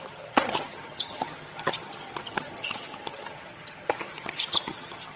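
Tennis ball and racket on a hard court: a bounce, then a sharp pop of the racket striking the ball about three-quarters of half a second in, followed by a few fainter knocks.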